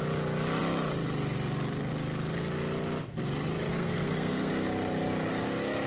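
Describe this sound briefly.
Engine of a lifted mud bog truck on large tractor tires revving hard as it churns through a mud pit, its pitch rising and falling in repeated surges with the throttle.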